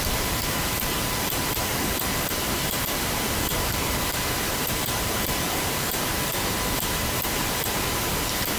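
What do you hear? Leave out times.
Computer mouse clicking, many light irregular clicks over a faint steady hiss and a thin steady whine.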